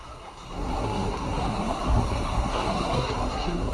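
Wind buffeting the microphone over breaking surf, getting loud about a second in, with faint high children's shouts near the end.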